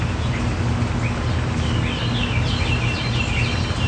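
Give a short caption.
Songbirds chirping in short, rapid trilled phrases, again and again, over a steady low background rumble.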